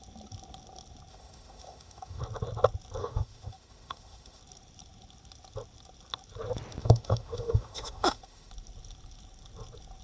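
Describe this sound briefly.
Water sloshing and lapping around a camera's waterproof dive case at the surface, heard muffled through the housing over a faint steady whine.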